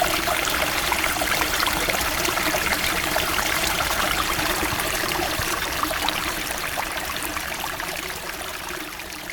Sainte-Énimie, France - Stream
After an horrible night in the tempest, a peaceful little stream, hurtling the mountain.
5 March 2015